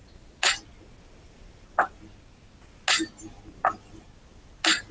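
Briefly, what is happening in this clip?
Computer mouse clicking: about six sharp single clicks at uneven intervals, with a few fainter ticks between the last two.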